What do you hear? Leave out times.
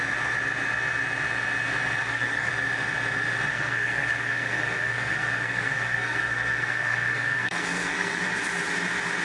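Electric stand mixer running steadily with a balloon whisk, a high whine over a low motor hum.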